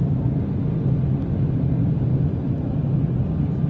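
Steady low rumble of an Embraer 175's two GE CF34-8E turbofans and the airflow, heard inside the cabin from a window seat as the jet climbs after takeoff.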